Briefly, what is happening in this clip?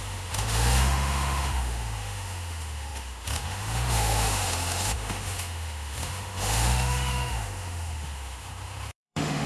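Wheeled farm tractor's engine revving up and down again and again while the tractor sits stuck in deep mud.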